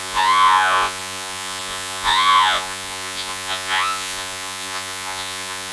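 Two-week-old RagaMuffin kitten mewing three times, high thin mews each under a second long, about one and a half to two seconds apart, each sliding up and down in pitch; the last is the shortest.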